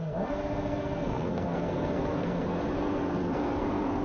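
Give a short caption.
A large group of motorcycles and scooters riding together, several engines revving up and down over and over, with the rider's own Yamaha MT-09 close by.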